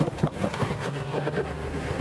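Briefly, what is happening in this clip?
Jeep Cherokee XJ's engine working up a steep, loose rocky trail.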